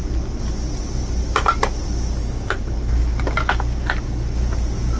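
Skincare bottles and jars being set down and arranged on a tray: faint, light clicks and taps, a quick cluster of three about one and a half seconds in, then a few scattered ones.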